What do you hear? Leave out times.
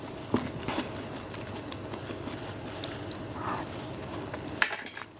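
Close-up eating sounds: a person biting and chewing soft fruit.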